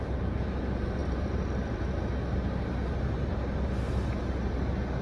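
Steady low rumble of road traffic heard from inside a car stopped at an intersection, as cross traffic, a large truck and then cars, passes in front.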